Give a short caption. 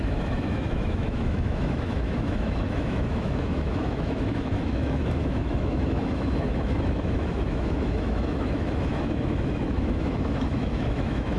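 Freight-train cars, flatcars loaded with highway trailers, rolling steadily past on steel wheels, a continuous rolling noise of wheels on rail.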